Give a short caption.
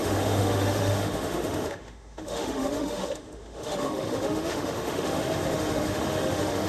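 Computerized electric sewing machine stitching a seam through quilt pieces.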